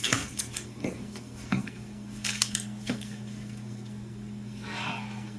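Steady low electrical hum, with scattered faint clicks and rustles of someone moving about and a short hiss about four and a half seconds in.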